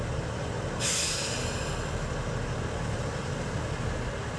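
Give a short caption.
JR Central KiHa 85 series diesel railcars running through the station, their Cummins diesel engines and the wheels on the rails making a steady rumble.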